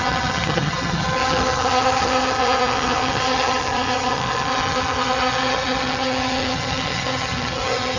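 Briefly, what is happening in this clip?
FireFLY6 VTOL drone's six electric motors and propellers, a steady pitched buzz during its autonomous vertical takeoff and climb in hover mode.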